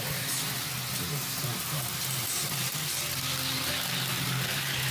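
HO scale model train running on sectional track, led by an Athearn EMD GP40-2 locomotive: a steady whirring hiss of the motor and wheels rolling on the rails.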